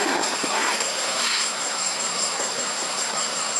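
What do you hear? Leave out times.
Insects trilling: a steady, high-pitched trill of rapid even pulses. Scattered short clicks and rustles come over it.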